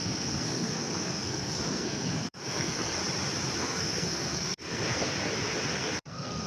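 River water rushing in a steady, even roar, with a steady high-pitched buzz above it. The sound cuts out briefly three times, in the second half.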